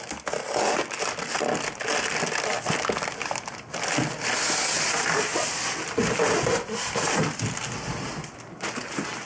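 Cardboard box and packaging being handled: crinkling, rustling and scraping with scattered knocks, including a longer hissing scrape about four seconds in, as the box is rummaged through and moved.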